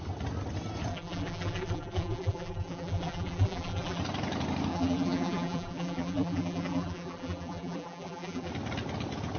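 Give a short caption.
V-twin cruiser motorcycle engine running under way.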